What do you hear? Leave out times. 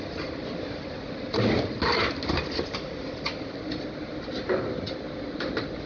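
Scattered knocks and clicks from washer parts being handled.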